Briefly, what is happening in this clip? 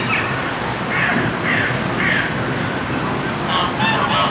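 Waterfowl, geese or swans, giving a series of short honking calls.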